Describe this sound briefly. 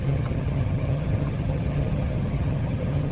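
Steady road and engine noise of a car driving, mostly low, with no change through the stretch.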